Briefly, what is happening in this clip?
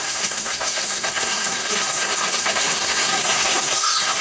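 Miniature-railway train running past.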